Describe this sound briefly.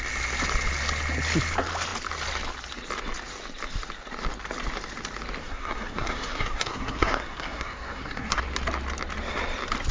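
Mountain bike being ridden over a rough dirt track: frame and parts rattle with frequent clicks and knocks, over tyre noise and wind rumbling on the microphone.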